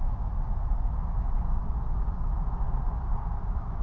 Moorlinse, Berlin Buch - near the pond, ambience
03:19 Moorlinse, Berlin Buch